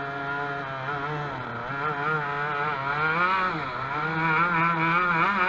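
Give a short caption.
Onboard sound of a racing dirt kart's engine running hard.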